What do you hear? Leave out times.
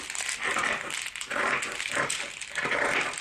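Dressmaking shears cutting through fabric along a pattern line.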